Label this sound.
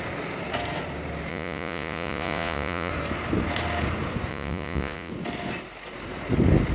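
hand tools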